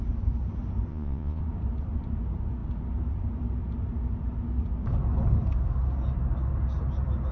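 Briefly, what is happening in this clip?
Car driving, heard from inside the cabin.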